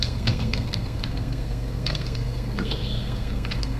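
Computer keyboard being typed on: about ten irregular key clicks over a steady low hum.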